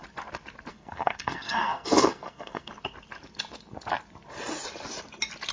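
A person slurping and chewing a mouthful of thick, saucy stir-fried rice noodles close to the microphone. Wet mouth clicks run throughout, broken by a few louder slurps.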